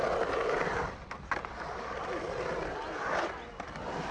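Skateboard wheels rolling on the concrete of a skate bowl, the rolling noise swelling and fading as the rider carves up and down the walls. A few sharp clacks come about one and a half seconds in and again later.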